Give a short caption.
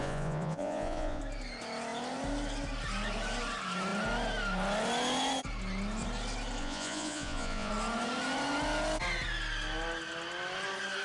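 A car drifting. Its engine revs hard.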